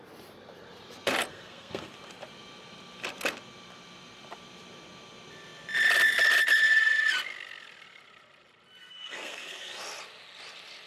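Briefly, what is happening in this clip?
Brushless RC truck with a Castle 1415 motor passing on asphalt: a high-pitched motor whine with tyre noise rises as it comes near and falls away as it goes off.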